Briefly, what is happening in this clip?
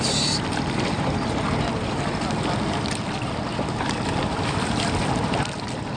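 Ride in a wooden rowing boat: steady water and wind noise on the microphone as the boat is rowed.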